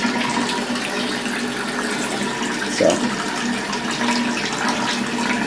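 Water running steadily from a handheld shower wand into a bathtub.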